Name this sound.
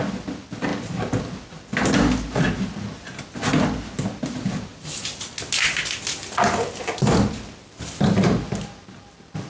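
plastic cabinet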